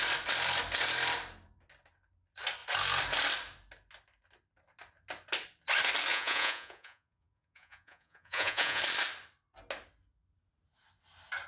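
Cordless impact driver hammering transmission bell-housing bolts in: one burst of about two seconds, then three shorter bursts a few seconds apart.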